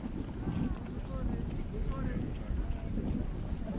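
Wind blowing on the microphone, a steady low rumble, with several people's voices talking at a distance over it.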